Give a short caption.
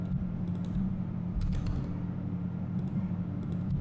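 Scattered computer keyboard key presses and mouse clicks, about eight sharp clicks at irregular intervals over a steady low hum.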